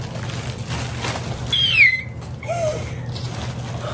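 A short, high-pitched squeal that falls in pitch, about two seconds in, taken to be a woman's squeal of excitement, followed by a brief lower vocal sound. Faint crinkling of a plastic packaging bag is heard before it.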